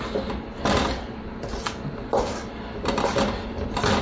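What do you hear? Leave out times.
Biscuit dough being mixed and squeezed by hand in a stainless steel bowl.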